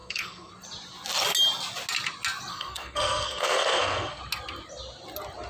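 Metal clicks and light knocks of hand tools and an alternator housing being handled during reassembly, with a ringing metallic clink about one and a half seconds in and a short scraping rush about three and a half seconds in.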